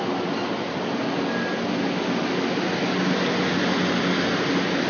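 Thunderbird limited express electric train rolling slowly along the platform: steady running noise with a motor hum, growing a little louder toward the end.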